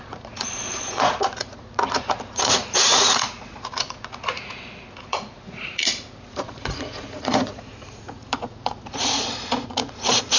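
Cordless drill/driver backing screws out of a plastic vacuum cleaner housing: a few short bursts of the motor whining up, with clicks and knocks of plastic parts being handled in between.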